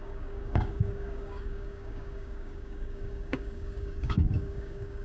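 A few sharp knocks and thuds as a truck tyre and the fitter's tools are handled while the tyre is worked onto its wheel rim by hand. The loudest, deepest thud comes about four seconds in, over a steady mechanical hum.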